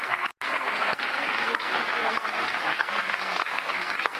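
Spectators in a sports hall applauding, a dense patter of many hands clapping, with a brief total cut-out in the sound about half a second in.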